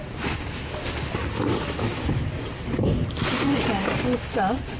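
Plastic bags and bubble wrap crinkling in short spells as hands rummage through them, with faint, low voices.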